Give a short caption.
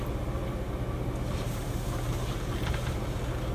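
Steady low rumble of a running vehicle under a haze of wind and rain noise, with scattered light taps.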